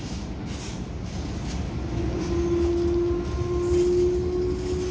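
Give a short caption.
MTR Island Line M-Train running, heard from inside the car: a steady rumble of wheels on track with a few sharp knocks.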